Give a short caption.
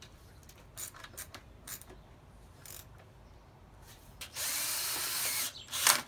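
Cordless drill driving a screw into the Razor E200's metal deck plate.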